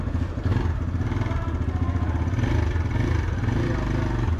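TVS Raider 125's single-cylinder engine running steadily at low revs, with an even, rapid exhaust pulse.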